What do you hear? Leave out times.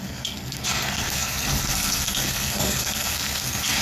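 Lauki (bottle gourd) kofta balls deep-frying in hot oil, a steady sizzling hiss that gets louder in two steps as more balls are dropped in.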